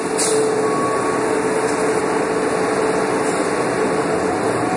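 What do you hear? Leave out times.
Inside a New Flyer D40LF city bus under way: the Cummins ISL diesel and Allison transmission run steadily over road noise.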